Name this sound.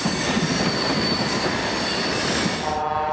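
train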